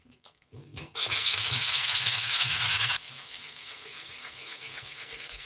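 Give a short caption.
Sandpaper on a sanding sponge rubbed quickly back and forth over a bare steel hammer head to smooth the filed surface.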